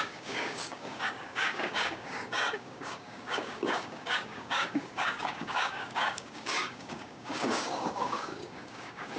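Bulldog panting hard: quick, noisy breaths, about three a second. She is out of breath from play.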